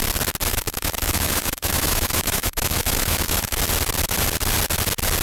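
Steady static hiss with a low hum and a thin high-pitched whine, broken by many brief dropouts.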